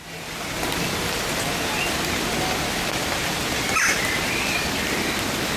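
Outdoor garden ambience: a steady hiss with a few faint bird chirps and one short, sharp bird call about halfway through, the loudest sound. The sound fades out right at the start and comes back after about a second.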